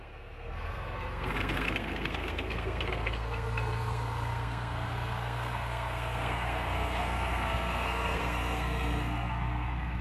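Tsugaru Railway diesel railcar pulling away under power, its engine running loud and steady from about a second in. A quick run of clicks and rattles comes about two seconds in.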